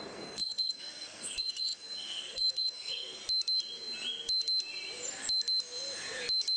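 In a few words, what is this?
alarm clock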